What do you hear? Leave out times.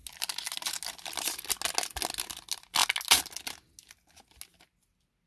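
Foil wrapper of a Magic.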